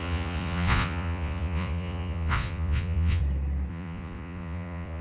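Several sharp clicks and taps from an LED bulb and the wiring of a test board being handled, the loudest near the end, over a steady low hum.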